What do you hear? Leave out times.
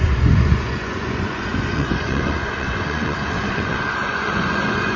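Massey Ferguson 8120 tractor's diesel engine running steadily under load while it pulls a Feraboli round baler through the hay, the engine and baler machinery growing louder as they come closer.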